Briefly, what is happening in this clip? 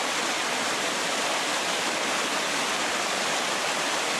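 Small waterfall on a rocky mountain creek, water pouring over boulders into a pool with a steady, even rush.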